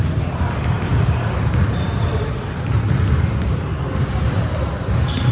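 A basketball dribbling and bouncing on a gym floor during a game, over steady gym noise, with a few short high squeaks mixed in.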